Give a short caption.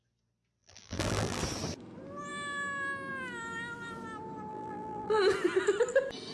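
A domestic cat's long meow that slides slowly down in pitch.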